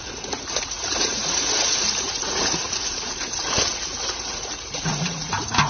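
Water trickling and splashing, with one sharp impact about five and a half seconds in.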